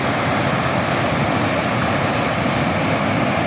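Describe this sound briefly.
River rapids rushing over rocks: a steady, even rush of whitewater.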